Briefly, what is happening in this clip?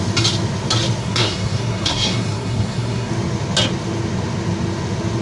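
Pork, celery and onions sizzling in a hot wok with a steady hiss.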